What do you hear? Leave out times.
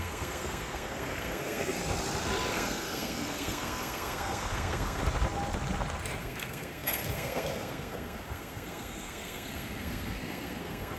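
Road traffic on a busy city street: steady noise of cars and vans driving past, swelling louder a few times as vehicles pass close by.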